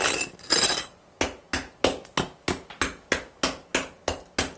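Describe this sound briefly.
A knife sawing through the hard, crispy crackling skin of a roasted pork belly: loud crunching in several spells.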